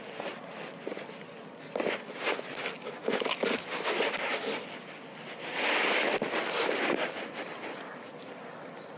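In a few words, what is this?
dog play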